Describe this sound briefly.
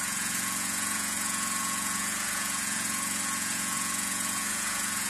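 Komatsu PC01 mini excavator's small engine running steadily while the boom and bucket are worked, briefly louder a few times.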